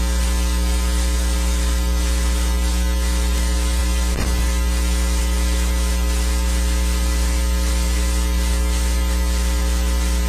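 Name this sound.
mains hum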